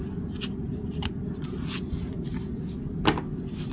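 Paper trading cards being handled: a few soft flicks and taps as cards slide through the hands and are set down on a table, the loudest about three seconds in, over a steady low hum.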